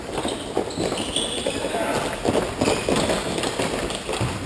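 Futsal play in a large sports hall: players' running footsteps and ball strikes on the court floor, a steady run of knocks and thuds that echo through the hall, with players' voices calling.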